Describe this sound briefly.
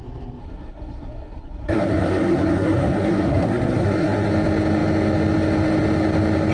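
Combine harvester running steadily while harvesting corn.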